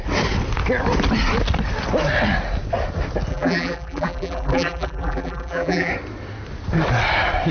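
Grunting and indistinct voices in short bursts during a close-up struggle to hold down a live buck deer.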